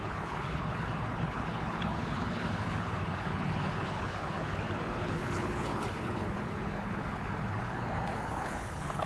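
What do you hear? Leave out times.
Steady low hum and hiss, with a few faint clicks and scrapes of a spoon spreading a creamy topping over fish fillets in a foil tray.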